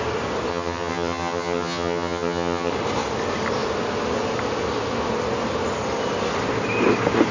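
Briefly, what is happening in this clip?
Honey bee colony humming steadily over an open hive, with a few light clicks and knocks.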